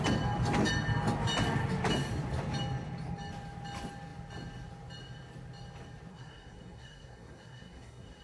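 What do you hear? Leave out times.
EMD SW1000 diesel switcher running light, its two-stroke V8 diesel engine rumbling and fading steadily as it draws away.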